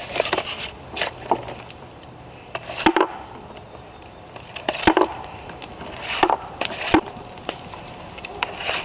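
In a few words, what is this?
wood knocks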